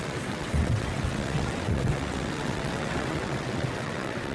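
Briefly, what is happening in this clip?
Heavy rain falling as a steady hiss.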